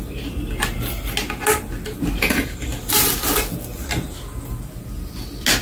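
Plastic car-vacuum attachments and a corrugated plastic extension hose being handled and fitted together: scattered light clicks and taps, with a sharper knock shortly before the end.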